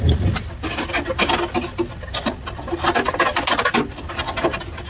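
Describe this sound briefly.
Hand work pulling a Clinton 1290 lawn-tractor engine: scattered clicks, taps and metallic clanks of tools and parts.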